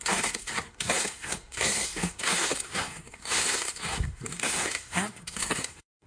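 Hands pressing and kneading a mound of fluffy blue slime: a run of loud squishing, crackling presses about two a second, which cuts off suddenly near the end, leaving a faint low hum.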